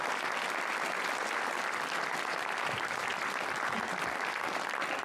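Conference audience applauding steadily at the end of a talk, dense clapping from many people in a hall.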